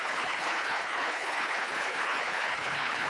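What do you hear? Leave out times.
Steady applause from a concert audience, joined by orchestra members clapping, continuing unbroken at an even level.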